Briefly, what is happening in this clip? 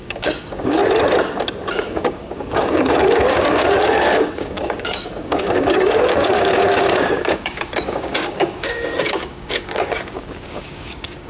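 Electric sewing machine stitching in four short runs, the motor speeding up and slowing down with each run.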